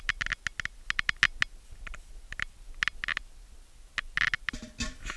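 Cooking oil crackling and popping in a heating nonstick frying pan, in irregular bursts of short sharp pops.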